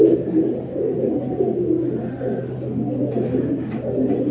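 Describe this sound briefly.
Domestic pigeons cooing in a continuous low murmur of overlapping coos, with a few short high chirps and a steady low hum underneath.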